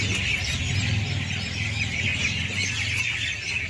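Chickens clucking and small birds chirping in the background, over a low steady hum.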